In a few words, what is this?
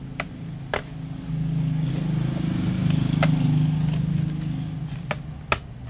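motorcycle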